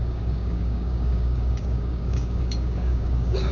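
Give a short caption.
Motorboat engine running with a steady low drone.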